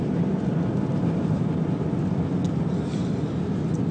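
Cabin noise of an Airbus A320 rolling on the ground just after landing: a steady, loud low rumble of the engines and the wheels on the pavement, heard from a window seat over the wing.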